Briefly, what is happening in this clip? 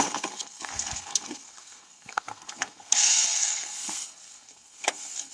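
Honda Foreman 400 ATV's freshly re-ringed single-cylinder engine being pulled over by hand on its recoil starter, not yet firing. Irregular scrapes and knocks.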